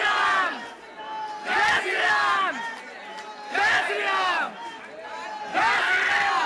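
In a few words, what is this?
crowd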